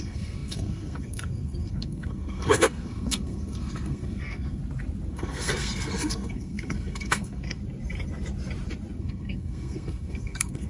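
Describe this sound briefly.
Close-miked mouth sounds of a person chewing a soft flatbread sandwich of meat and rice, with small wet clicks scattered throughout. A low steady hum sits underneath.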